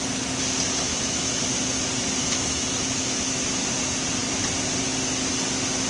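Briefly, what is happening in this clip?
Palm oil mill threshing-station machinery running steadily, with the scraper-chain conveyor that feeds thresher no. 2 in motion: a constant loud mechanical din with a steady low hum and a high hiss.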